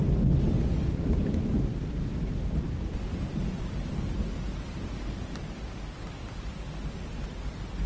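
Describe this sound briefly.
A long roll of thunder in a rainstorm.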